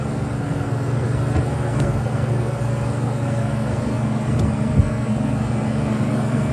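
Pool filter pump running with a steady hum and rushing noise.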